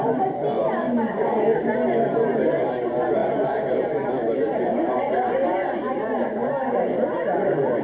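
Crowd chatter: many people talking at once in a room, no single voice standing out.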